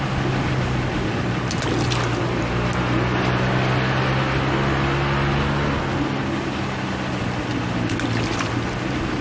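Balls of groundbait thrown into a lake, landing with two short sharp splashes, one about two seconds in and one about eight seconds in, over a steady low hum.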